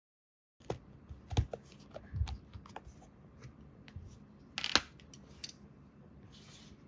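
Scattered light clicks and knocks of things handled on a desktop, with a few louder knocks and the loudest one about four and a half seconds in, over a faint room hiss.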